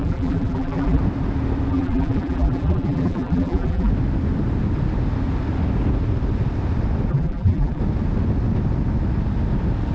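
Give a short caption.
BMW R 1150R's boxer twin engine running at a steady cruise while riding, mixed with heavy wind rush on the camera microphone.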